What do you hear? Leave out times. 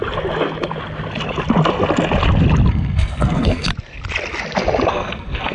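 Water sloshing and splashing around a wading angler and landing net as a hooked sea bass is played close in.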